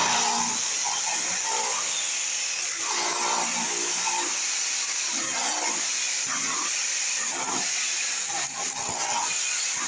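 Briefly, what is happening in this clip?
Handheld corded electric power tool running continuously as it works a concrete floor, its motor note rising and falling as the load changes.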